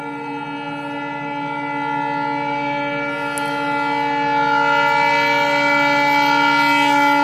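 Diesel locomotive horn held in one long, steady multi-note blast as the train approaches, growing steadily louder.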